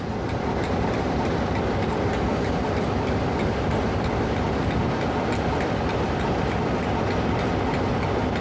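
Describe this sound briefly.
British Rail Class 47 diesel locomotive's Sulzer twelve-cylinder engine idling steadily.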